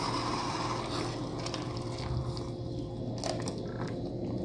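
Thick peanut sauce poured from a container into a clay cazuela over chicken: a soft, faint pouring hiss that fades as the stream thins, with one brief click about three and a half seconds in.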